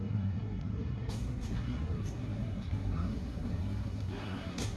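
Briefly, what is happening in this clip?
City bus engine running, heard from inside the moving bus, with a steady low rumble of the cabin.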